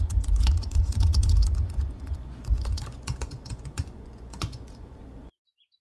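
Computer keyboard typing: a run of irregular key clicks over a low rumble, which cuts off suddenly about five seconds in.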